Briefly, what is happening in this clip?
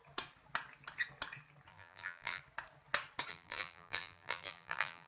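Metal spoon clinking and scraping against a glass bowl as ginger paste is knocked out into the kadhai.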